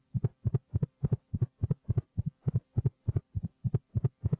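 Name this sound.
heartbeat effect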